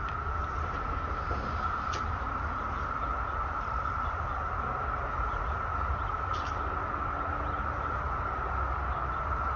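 Chorus of periodical cicadas: a steady droning buzz held at one pitch, over a low rumble.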